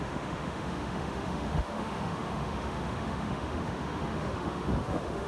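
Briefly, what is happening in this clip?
Riding a motor scooter in dense motorbike traffic: steady engine and road noise from the scooter and the bikes around it.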